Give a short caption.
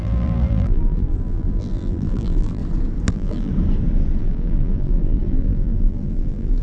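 Airliner cabin noise.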